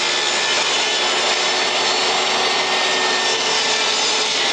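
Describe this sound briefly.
Portable jobsite table saw running without a stop, its motor whine holding one pitch. It is ripping the click-lock edges off laminate flooring planks, one plank after another.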